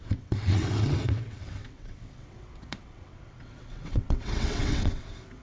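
Cotton embroidery floss drawn through taut 18-count cross-stitch fabric in a wooden hoop: two rasping pulls, each about a second long and about three seconds apart, with light clicks of the needle piercing the cloth.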